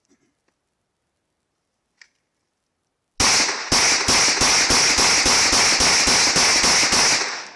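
Glock pistol in .357 SIG fired rapid-fire: a fast string of about fifteen shots at about four a second, so loud they overload the recording. The echo dies away over a second or so after the last shot.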